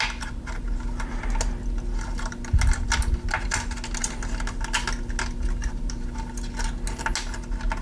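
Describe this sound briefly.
Scattered small clicks and taps of hands handling capacitors and wires on a metal speaker crossover board.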